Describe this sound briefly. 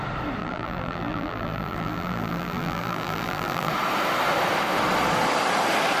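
JR Freight EF66 electric locomotive hauling a container freight train approaching and passing, a steady rumble that swells louder as it draws near.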